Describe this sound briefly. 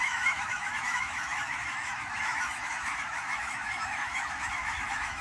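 A large flock of Canada geese honking, countless overlapping calls merging into one steady, unbroken chorus.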